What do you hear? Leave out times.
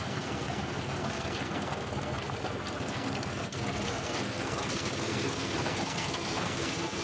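Tractor engine running steadily at constant speed, driving a transit mixer drum as it discharges concrete down its chute.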